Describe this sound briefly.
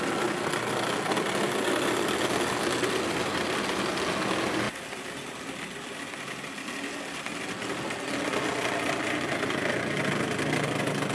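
Vintage Lionel 250 tinplate electric locomotive and its freight cars running steadily around O-gauge three-rail track, the motor and wheels humming and rumbling on the metal rails.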